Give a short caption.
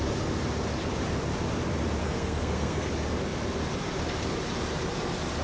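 Tractor-driven Mus-Max wood chipper running under load, chipping logs and blowing the chips out of its spout into a trailer: a loud, steady rushing noise over a low engine hum, with no breaks.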